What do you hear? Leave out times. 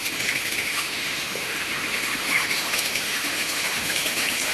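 Steady rush of running water, with scattered faint clicks.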